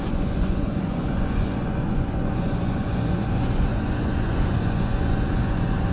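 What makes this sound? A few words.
wind noise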